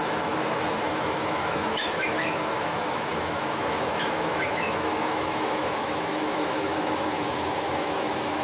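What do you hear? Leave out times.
Steady rushing hiss throughout, with a handful of brief, high chirps from small parrots.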